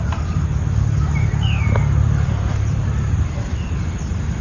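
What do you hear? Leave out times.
Evening outdoor ambience: a steady high-pitched insect drone over a low steady rumble.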